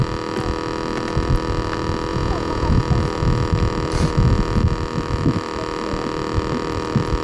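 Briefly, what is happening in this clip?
Steady electric hum with several fixed pitches, as from a small battery air pump aerating a fish bucket, with irregular low thumps underneath.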